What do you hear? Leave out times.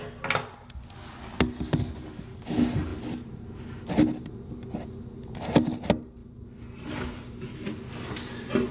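Hands threading the nut up onto a bathroom sink pop-up drain body and handling the drain parts: irregular clicks, knocks and rubbing of the parts.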